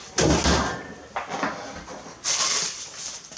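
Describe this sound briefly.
Refrigerator door opened and shut and a plastic gallon milk jug set down on the counter.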